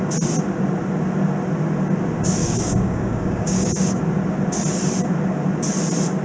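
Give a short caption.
Gravity-feed spray gun hissing in about fourteen short bursts as Cerakote coating is sprayed onto small hanging parts, over a steady low hum.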